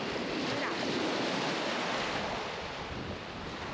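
Sea surf washing up a beach, swelling slightly about a second in and then easing, with wind on the microphone.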